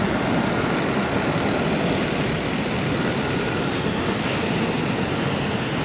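Steady rushing wind buffeting the microphone while riding a bicycle, heaviest in the low end.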